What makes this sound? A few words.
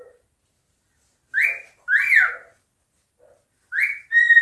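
cockatiel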